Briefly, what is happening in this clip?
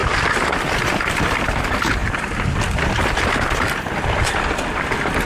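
Wind buffeting the microphone of a mountain biker's on-board camera during a downhill ride, over the noise of tyres rolling on a dirt trail. Frequent short clicks and knocks come from the bike rattling over bumps and stones.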